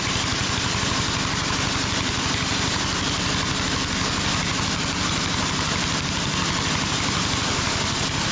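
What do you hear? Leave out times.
The grain trailer's donkey engine, a small stationary engine, running steadily with a rapid, even beat as it drives the hydraulic oil that tips the trailer body. It is a bit noisy.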